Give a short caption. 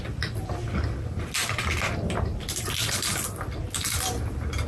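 Mukbang eating sounds: two people chewing and eating rice and curry with their hands.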